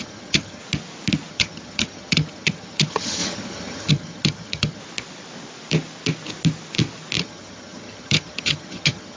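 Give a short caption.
Long painted fingernails tapping on a tabletop: sharp, light clicks in an irregular patter.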